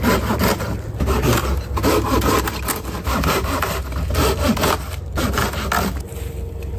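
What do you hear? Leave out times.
Hand saw cutting through a dead branch.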